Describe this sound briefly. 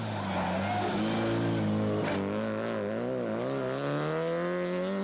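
Rally cars' engines revving hard through a gravel corner, one car after another, the pitch climbing and dropping with each gear change and throttle lift, over the hiss of tyres and sprayed gravel.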